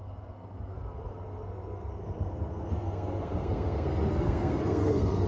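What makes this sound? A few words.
freight train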